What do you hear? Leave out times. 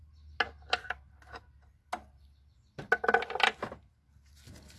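Metal tools clinking and knocking under the hood as a 19 mm hex socket and ratchet are fitted onto the serpentine belt tensioner bolt: scattered sharp clicks.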